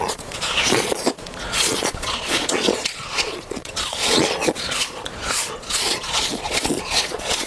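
Repeated bites into a slice of fresh watermelon and juicy, crunchy chewing, with many sharp crunches close to a clip-on microphone.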